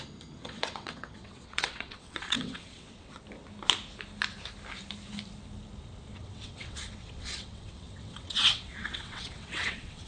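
Donut dough frying in oil at about 160 °C: the oil bubbles with scattered crackles and pops around the dough. The parchment paper under the donuts rustles as it is peeled out of the oil.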